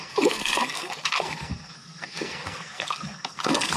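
Small hooked Suwannee bass splashing at the water's surface in several irregular bursts as it is reeled in, the loudest about half a second in and another near the end.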